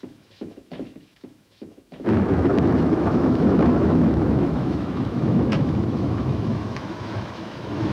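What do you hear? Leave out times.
Scuffling footsteps and knocks on a wooden staircase.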